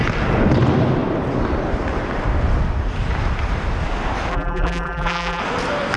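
Ice skates scraping and cutting across the ice with wind buffeting a helmet-mounted camera's microphone as the wearer skates, and a sharp clack near the end.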